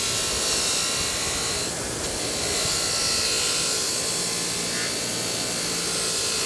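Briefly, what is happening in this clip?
Bench grinder running steadily with a wire wheel brushing rust off a steel Estwing hammer: motor whir with wire bristles scratching on the metal.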